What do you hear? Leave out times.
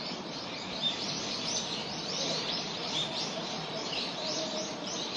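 A chorus of small songbirds chirping and twittering continuously, with many short high calls overlapping.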